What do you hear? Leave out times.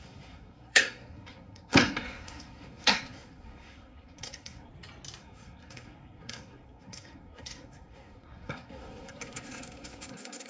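Socket ratchet clicking in quick runs of turns while loosening the bolts on a 2.5L Jeep four-cylinder's power steering pump.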